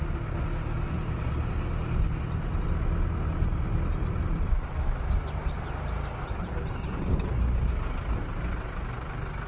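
Jeep engine running while driving, with road noise, heard from inside the jeep: a steady, loud low rumble throughout.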